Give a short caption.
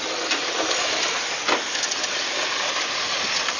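Electric radio-controlled racing cars running laps on an asphalt track, their motors giving a high whine that rises and falls as they accelerate and brake.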